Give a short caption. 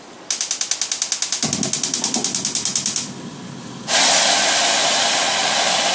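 Gas stove burner being lit.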